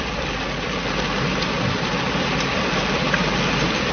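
Steady rain on the roof and windows of a car, heard from inside the cabin as an even hiss with faint scattered ticks.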